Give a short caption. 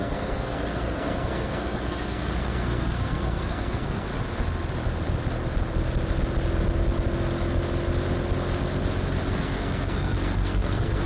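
Motorcycle riding at road speed on a wet road: steady rush of wind and road noise with the engine's drone underneath.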